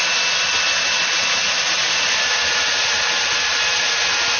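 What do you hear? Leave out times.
Electric belt sander running steadily, locked on and clamped upright as a bench sander, with a wooden block held against the moving belt.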